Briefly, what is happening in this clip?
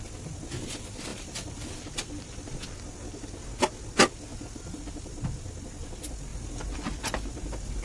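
Hot oil with garam masala in a kadhai on a gas flame, crackling with scattered sharp pops.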